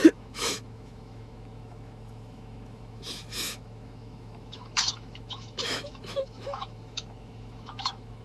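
Stifled laughter muffled behind a hand: short breathy bursts of air, a few seconds apart, with the loudest cluster at the start. A faint steady low hum lies underneath.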